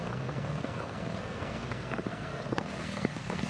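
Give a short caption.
Honda CRF250L single-cylinder police motorcycle engine running on an off-road course.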